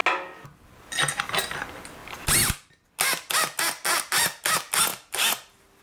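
A 1.25-inch auger bit is being fitted into the chuck of a DeWalt FlexVolt DCD999 hammer drill. There is a louder rattle about two and a half seconds in, then a quick run of short clicks and brief whirs, about three or four a second, as the chuck is tightened.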